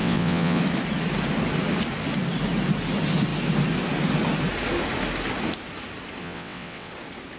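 Steady rain falling on a lake's surface, an even hiss of drops with faint scattered ticks. About six seconds in it drops in level and begins to fade out.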